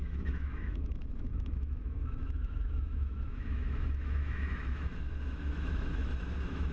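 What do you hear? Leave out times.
Chevrolet S-10 Xtreme pickup driven through a cone course, heard from a camera mounted low beside the front wheel: a heavy, steady rumble of wind on the microphone mixed with engine and tyre noise.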